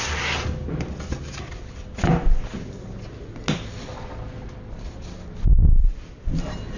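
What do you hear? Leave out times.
Workshop handling sounds.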